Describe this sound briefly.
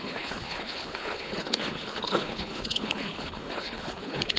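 Mountain bike rolling fast down a rough trail: tyre noise with scattered sharp rattles and knocks over bumps.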